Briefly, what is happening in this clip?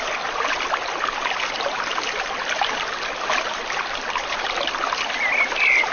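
Shallow rocky stream flowing and babbling steadily over stones.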